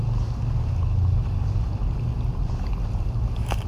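Outdoor background noise: a steady low rumble with a faint haze of noise above it, and one sharp click near the end.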